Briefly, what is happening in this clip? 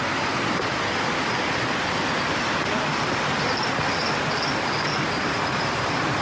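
Forest ambience: insects chirping in a pulsing high trill over a steady rushing noise, with a few faint clicks.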